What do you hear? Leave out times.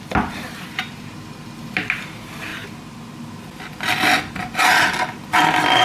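Home cooking sounds in short, separate bursts: crinkling plastic packaging, clicks and knocks of utensils on pans, and leaves dropping into a wok.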